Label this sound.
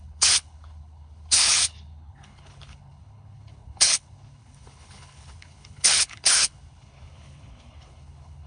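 spray gun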